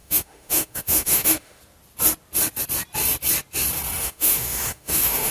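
Wooden graphite pencil scratching across paper in a series of short sketching strokes, with a longer stroke about three and a half seconds in. A sharp tap near the end is the loudest moment.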